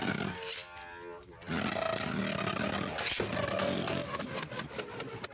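Two Beyblade Burst tops, Strike Valtryek V3 and Noctemis N3, spinning in a plastic Battle Tower stadium. Their tips make a steady whirring scrape on the plastic floor, with many small clicks and a sharp knock about three and a half seconds in.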